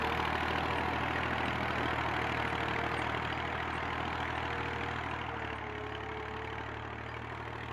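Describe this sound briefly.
Tractor's diesel engine running steadily under load while pulling a tine cultivator through the soil to cover broadcast wheat seed.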